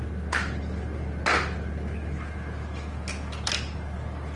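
A few sharp clicks and knocks of die-cast toy cars and plastic Hot Wheels transporter parts being handled: one about half a second in, the loudest about one and a half seconds in, and another near the end.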